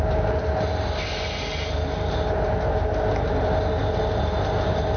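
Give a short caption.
A train running along the track, heard from its front cab.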